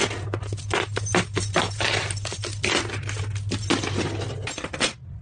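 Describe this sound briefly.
A bunch of metal keys rattling and clinking in quick, irregular jingles as a white-bellied caique handles them.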